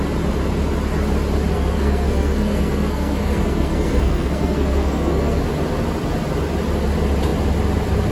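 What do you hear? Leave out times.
Interior of a 2006 New Flyer D40LF city bus under way: steady diesel engine drone and road rumble.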